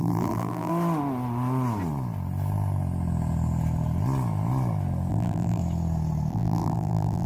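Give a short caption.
Can-Am Maverick X3 side-by-side engine being revved hard and let off again and again as the driver works the throttle to climb a rock ledge.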